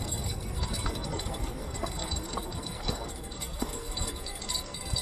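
Wind rumbling and buffeting against the microphone, with faint high tinkling scattered through it.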